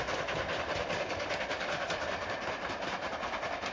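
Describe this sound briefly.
Steam locomotive hauling a train of coaches.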